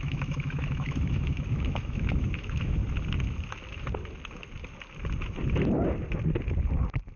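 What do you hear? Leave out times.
Underwater water noise heard through a camera's waterproof housing.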